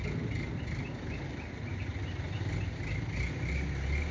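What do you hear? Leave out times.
Mobile crane's engine running steadily while it lowers a heavy machine on its hook.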